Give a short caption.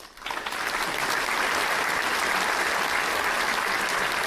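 An audience applauding.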